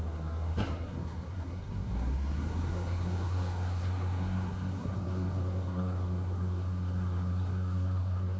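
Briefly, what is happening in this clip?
Heavy diesel engine running with a steady low drone as a dump truck tips its bed to unload dirt, with a few sharp knocks.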